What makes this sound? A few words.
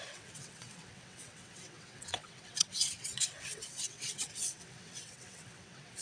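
trading cards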